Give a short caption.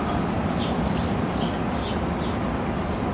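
Small birds chirping over and over in short high notes, over a steady low background noise.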